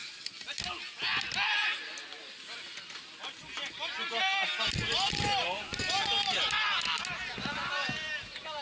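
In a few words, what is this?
football match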